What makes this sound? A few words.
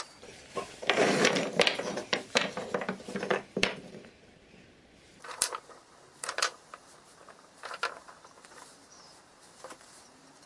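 mitre saw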